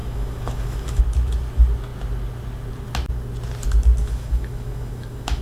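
A few sharp clicks and soft knocks of plastic parts as a small switch is pushed and fitted into a toy RC car's plastic chassis by hand, over a steady low hum. The two loudest clicks come about halfway through and near the end.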